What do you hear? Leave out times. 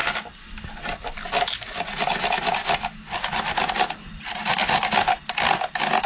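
Rapid, repeated rubbing and scraping strokes made by hand, going on with short pauses now and then.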